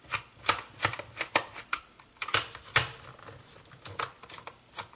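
Many irregular light clicks and knocks of hard plastic and tools being handled and set down on a work surface, as the hand mixer and a screwdriver are moved about.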